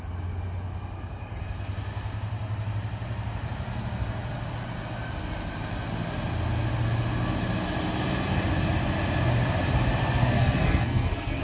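Train running through the station, a steady low rumble and hum that slowly grows louder as it comes closer.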